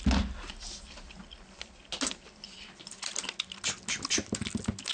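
A laptop set down on the table with one solid thump, then a sharp click and a run of quick key clicks and taps as it is opened and used.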